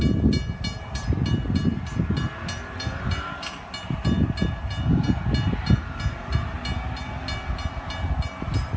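Railroad grade-crossing warning bell ringing steadily at about three strokes a second as the crossing signals activate for an approaching train, over a low, uneven rumble.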